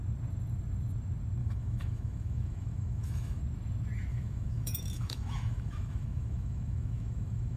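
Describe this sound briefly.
Steady low hum of room tone, with a few faint light clicks and taps from handling a stone dental cast and a metal wax spatula.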